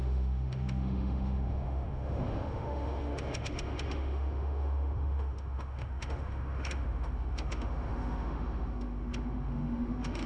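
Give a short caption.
Steady rumble of wind and tyre noise from riding an e-bike along a paved pathway.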